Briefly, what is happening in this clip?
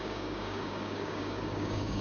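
Electric power tool running under load, abrading metal with a steady motor hum under a harsh scraping noise.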